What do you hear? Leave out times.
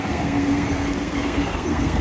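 Steady low outdoor rumble by open water.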